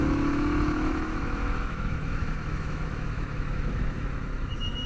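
1973 Honda CB450 parallel-twin engine running while the motorcycle is ridden. Its note is higher for about the first second and a half, then settles lower and steady.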